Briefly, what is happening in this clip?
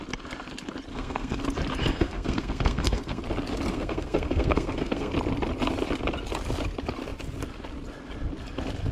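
Mountain bike rolling down a rocky, dusty trail: tyres crunching over dirt and loose stones, with a constant clatter of sharp knocks and rattles as the bike bounces over rocks.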